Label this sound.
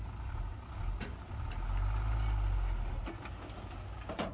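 heavy machinery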